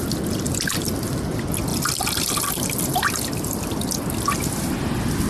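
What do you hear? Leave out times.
Water dripping and trickling back into a basin from handfuls of raw pork being squeezed and rinsed, with scattered drops plinking into the water.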